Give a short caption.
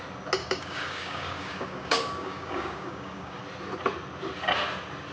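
Plastic sealant tube knocking and scraping against the rim of a ceramic undermount sink and its stone countertop while sealant is run around the sink: a few sharp clicks and knocks with short scrapes between them, over a steady low hum.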